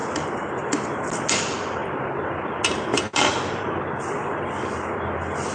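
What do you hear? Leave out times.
Kitchen knife chopping onion on a stone countertop: a few sharp, irregularly spaced knocks.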